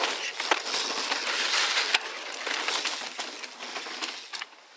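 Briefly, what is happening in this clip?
Mountain bike tyres crunching over a loose dirt and gravel trail, with a few sharp knocks from the bike.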